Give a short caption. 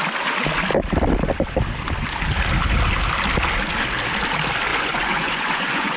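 Small mountain stream splashing and trickling steadily over rocks, with a hand held in the falling water.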